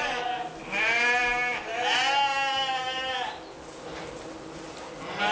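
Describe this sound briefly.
Several sheep bleating.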